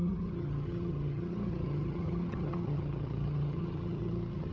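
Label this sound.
motorcycle engine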